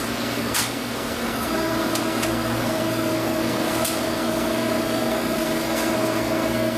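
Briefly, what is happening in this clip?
Steady loud hum of cleanroom air handling and fume hood exhaust.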